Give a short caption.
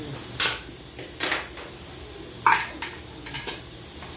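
Metal parts and hand tools clinking and tapping irregularly against the automatic transmission case as its internal parts are worked loose, with a few louder knocks.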